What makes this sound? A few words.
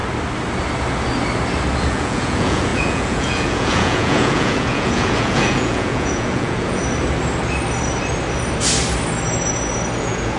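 road traffic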